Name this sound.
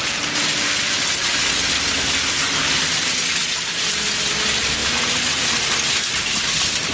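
falling scrap metal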